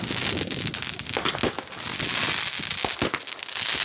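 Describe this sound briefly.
Fireworks bursting overhead: bang after bang in quick succession with long stretches of dense crackling.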